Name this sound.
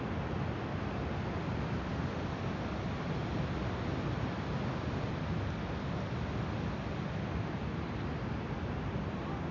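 waterfall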